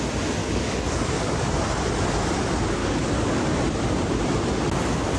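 Steady, loud rush of a nearby waterfall's falling water, with wind buffeting the microphone.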